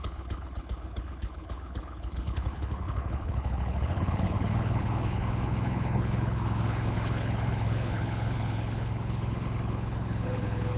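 Bad Boy Avenger zero-turn mower engine running just after a cold start on choke. It runs unevenly at first, then steps up to a higher, steady speed about four seconds in.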